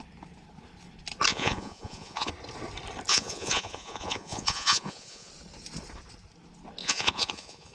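Footsteps crunching through dry dead leaves and twigs, with bare branches scraping past: slow, uneven steps with crackling rustles, and a louder crunch near the end.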